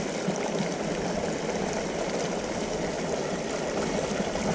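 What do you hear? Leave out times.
Small mountain stream running between snowbanks.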